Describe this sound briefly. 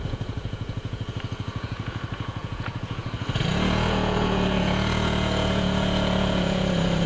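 Suzuki Burgman maxi-scooter engine running under way.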